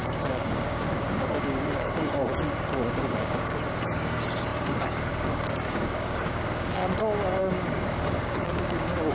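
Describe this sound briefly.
Honda ST1300 Pan European's V4 engine running steadily at low town speed, with road and wind noise, heard from the rider's position.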